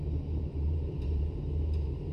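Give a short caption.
Diesel engine of a Hino dump truck running with a steady low rumble as it drives on a muddy haul road.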